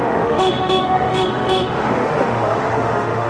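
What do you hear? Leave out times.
Auto-rickshaw engine running steadily with road noise while under way in traffic. Short high horn toots sound over it.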